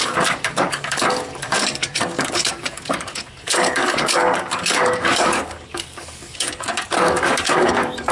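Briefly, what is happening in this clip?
Long steel pry bar working the old grease seal out of a semi truck wheel hub.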